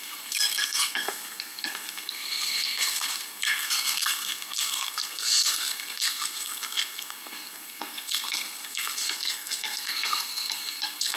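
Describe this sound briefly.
Chewing a roll of dried seaweed (nori) wrapped around rice and noodles: many crisp crackles and clicks. Chopsticks click now and then against a porcelain rice bowl.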